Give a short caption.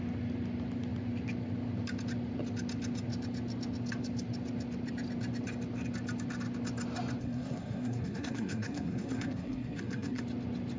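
A small brush scrubbing dry weathering pigment into the plastic suspension and road wheels of a scale-model tank.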